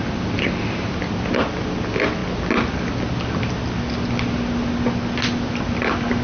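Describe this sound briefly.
Chewing fried chicken close to the microphone: scattered crunches and wet mouth clicks.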